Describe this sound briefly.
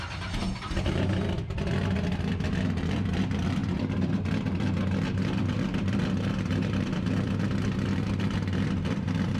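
Carbureted small-block Chevrolet V8 of a 1988 NASCAR Chevrolet Monte Carlo Aerocoupe stock car, running steadily through its race exhaust.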